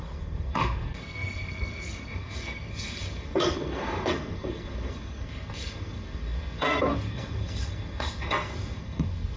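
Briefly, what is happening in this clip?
Ceramic plates, bowls and glassware clinking and knocking as they are set down and moved on a wooden tabletop. There are about half a dozen sharp clinks.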